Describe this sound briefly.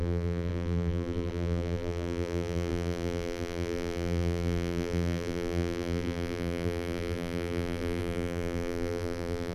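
Motorcycle engine running at low speed and idling in stop-start town traffic, with the sound of cars around it.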